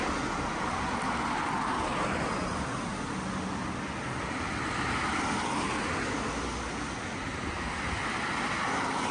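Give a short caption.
Street traffic.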